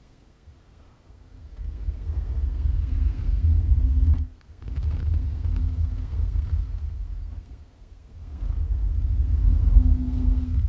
Sound effects > Objects / House appliances
Fingernails on side of matterss 3x then 3x different direction
The mattress fabric has a bit of texture, the first 3 scrapes were done against the texture grooves and produce a louder more aggressive sound. The next 3 scrapes were done in the direction of the grooves and resulted in a smoother sound. You can also hear an artifact: Especially at the end of scrape #1, in scrape #3, scrape #4 and scrape #6 there is a bit of resonance that comes from the recorder. I used my Zoom H1, and that resonance is the same that appears on recorder handling noise, if I am holing the recorder in my and. This happened because the recorder was physically on top of the mattress and thus was able to 'couple' with this object. The vibrations on the mattress made the recorder plastic case resonate. I did not realize that at the time, and I decided to keep the recording nonetheless (as a happy accident).
rubbing, mattress, friction, scrapping, Dare2025-08, fingernails